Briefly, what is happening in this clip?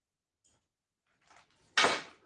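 Gearbox shafts and gears of a 1991 Honda CR250R two-stroke engine clicking and knocking against each other and the aluminium crankcase half as they are fitted by hand.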